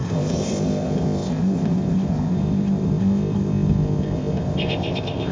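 Engine and road noise inside a moving car, with a steady low drone. Near the end comes a brief rapid high-pitched trill.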